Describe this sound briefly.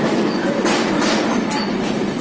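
Passenger train coach running on the rails, heard from its open doorway: a steady rumble with frequent irregular clickety-clack clicks of the wheels over rail joints.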